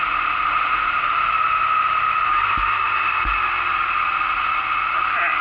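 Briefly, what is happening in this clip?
2008 Honda Nighthawk 250's parallel-twin engine running steadily at road speed, under wind and road noise on a bike-mounted camera's microphone.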